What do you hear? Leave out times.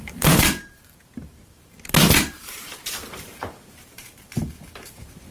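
Pneumatic angled finish nailer firing nails through wood trim, four sharp shots with a few lighter knocks between them.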